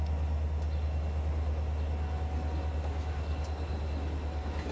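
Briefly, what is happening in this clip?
N scale model trains running on the layout.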